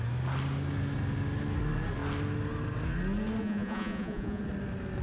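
Ski-Doo snowmobile engine running under way, heard from the seat. It revs up about two and a half seconds in, holds for about a second, then eases back off.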